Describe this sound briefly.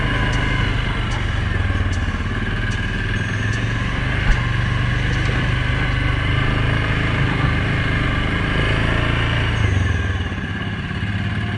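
Suzuki King Quad 750 ATV's single-cylinder four-stroke engine running while riding a dirt trail, its pitch rising and falling with the throttle. A couple of sharp knocks from the machine jolting over bumps.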